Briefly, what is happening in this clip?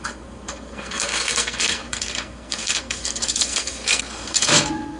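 Baking trays lined with parchment paper being slid onto an oven's wire racks: paper rustling and metal racks and pans clattering.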